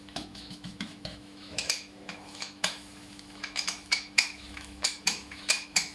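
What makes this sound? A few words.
rolling pin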